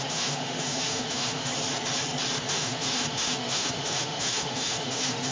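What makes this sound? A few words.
airbrush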